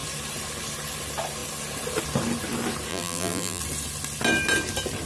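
Onion paste and ginger-garlic paste sizzling in hot oil in an aluminium pot as a wooden spoon stirs and scrapes through it. Near the end come two sharp knocks with a short metallic ring, the spoon striking the pot.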